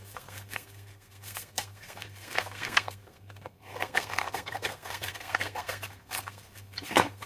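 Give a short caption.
Scissors cutting sheets of paper.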